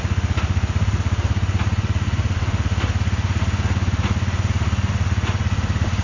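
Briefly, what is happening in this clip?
Case IH Puma 150 tractor's six-cylinder diesel running steadily under load as it drives a Case IH LBX324XLR large square baler through wheat straw, with scattered light clicks and knocks from the baler's mechanism.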